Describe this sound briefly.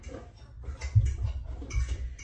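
Kitchen clatter of dishes and metal utensils.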